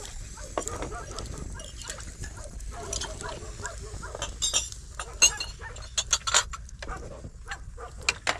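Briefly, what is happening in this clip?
Wood fire crackling under a soot-blackened kettle, with wind rumbling on the microphone and livestock calling in the background. Glasses clink now and then.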